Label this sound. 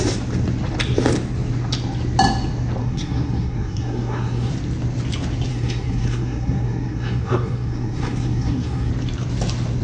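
eating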